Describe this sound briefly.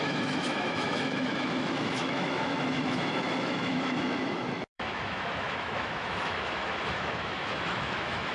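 Freight wagons of a container train rolling past on the rails with a steady ringing whine and occasional clicks over rail joints.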